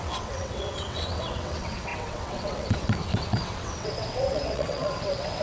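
Four quick sharp clicks of clay bricks knocking together as they are set by hand, about three seconds in, over a background of bird chirps; a steady high insect call joins about four seconds in.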